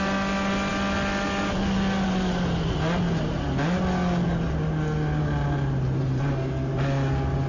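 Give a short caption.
Porsche 944 race car's four-cylinder engine at full throttle.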